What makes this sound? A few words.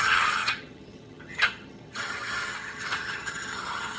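toy boat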